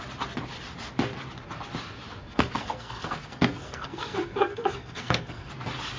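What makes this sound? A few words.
boxing gloves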